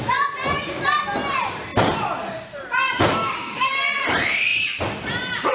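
Children in the crowd shouting and cheering in high voices, several calls that rise and fall. A few sharp thumps of impacts on the wrestling ring's mat.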